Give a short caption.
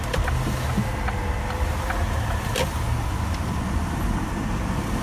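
Car driving noise heard from inside the cabin: a steady low rumble of road and engine.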